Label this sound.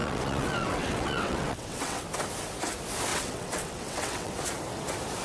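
bird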